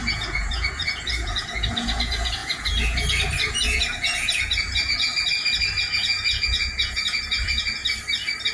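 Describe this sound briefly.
Several birds chirping and singing together in a morning chorus, with quick repeated notes and trills overlapping.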